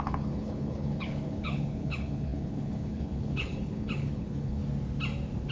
Durante Park, Longboat Key, Florida, USA - Durante Woodpecker
Boat followed by sound of woodpecker in Durante Park.